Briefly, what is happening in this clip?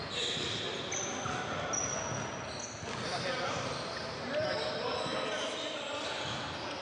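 Basketball bouncing on a hardwood gym floor amid indistinct talk among players, echoing in a large hall.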